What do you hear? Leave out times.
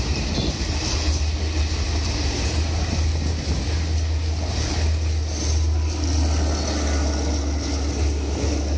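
Sri Lanka Railway Class S10 diesel multiple unit passing close by: a steady low drone from the power car, with the coach wheels clattering over rail joints.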